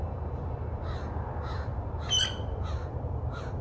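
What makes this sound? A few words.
parrot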